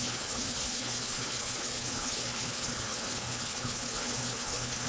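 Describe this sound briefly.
Chicken drumsticks frying in hot grease in a pan: a loud, steady sizzle, with a steady low hum underneath.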